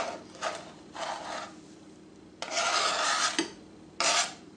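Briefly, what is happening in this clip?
Chef's knife blade scraping across a plastic cutting board, pushing chopped herbs off it into a bowl.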